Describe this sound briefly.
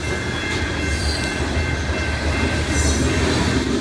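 Loaded BNSF coal train's cars rolling past at close range: a steady heavy rumble, with the wheels clicking over the rail joints.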